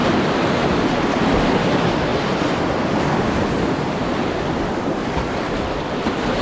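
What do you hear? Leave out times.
White-water river rapid: water rushing and churning over rocks close to the microphone, a steady, full noise.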